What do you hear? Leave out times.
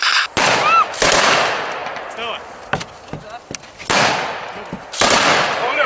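Assault rifles firing blank rounds, mixed with louder bangs, in irregular single reports, each with a long echo.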